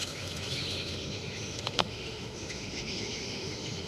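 A single sharp click about two seconds in as a small die-cast metal toy car is handled on concrete, over steady high-pitched outdoor background noise.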